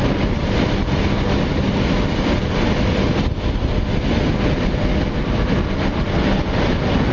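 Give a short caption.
Yamaha YZF-R3 321 cc parallel-twin engine running at steady cruising revs, mixed with rushing wind over the rider's microphone at highway speed.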